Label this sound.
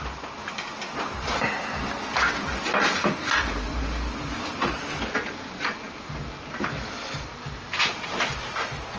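framing clamp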